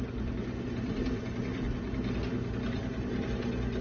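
Compact Showtime rotisserie oven running, a steady hum from its spit motor as it turns the chicken.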